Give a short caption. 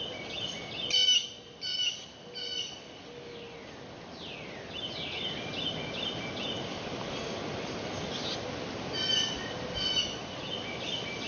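Northern cardinal singing.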